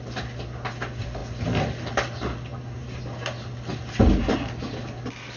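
A pot of mung bean and coconut milk stew at the boil, bubbling with irregular soft pops and clicks over a steady low hum. There is a dull thump about four seconds in.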